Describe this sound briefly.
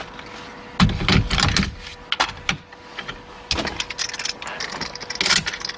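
Irregular clicks, clacks and metallic rattles of handling: an AR-15 rifle being handled and set into a locking rifle mount.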